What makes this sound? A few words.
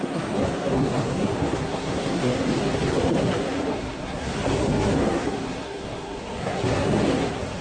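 wind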